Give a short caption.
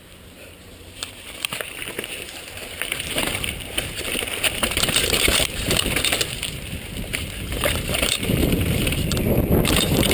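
Mountain bike descending a dirt trail at speed, heard from a chest-mounted GoPro: wind rushing over the microphone and knobby tyres rolling over dirt, with rattles and knocks from the bike.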